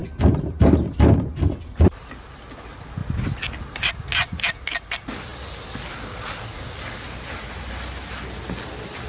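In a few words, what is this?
knife chopping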